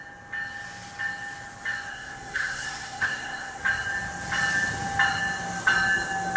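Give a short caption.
NJ Transit commuter train approaching and running past.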